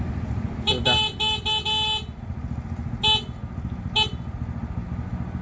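Newly fitted horn on a Suzuki Shogun motorcycle being tested: a quick run of short toots about a second in, then two more single toots, showing that the horn works again after the old one had failed.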